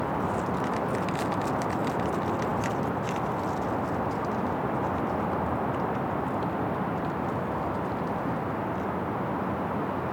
Soundscapes > Nature
Recorded on 29 December 2025 at the ruins of Pirita Convent, using a Schoeps MiniCMIT GR microphone with a Rycote Windshield Kit MiniCMIT. Recorder: Sound Devices MixPre-6 II, testing different NoiseAssist settings. Audible elements include leaf rustling and relatively strong wind. The weather was cold (−2 °C). For this specific recording, NoiseAssist is set to 0 dB. Salvestaja Sound Devices MixPre-6 II kus katsetasin erinevaid NoiseAssist seadistusi. Kuulda on lehtede klõbinat ja suhteliselt tugevat tuult. Ilm oli väga kõle, -2 kraadi C. Selle konkreetse salvestise juures on N.Asst seadistatud 0 dB.